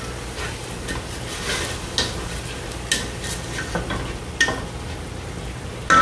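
Wooden spatula stirring rice in a stainless steel pot, with scattered scrapes and taps against the pot. Near the end come a few sharp knocks that make the pot ring briefly.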